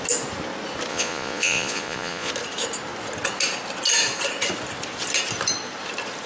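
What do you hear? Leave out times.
Metal parts of a microwave oven magnetron clinking and knocking as it is pulled apart by hand: scattered sharp clicks.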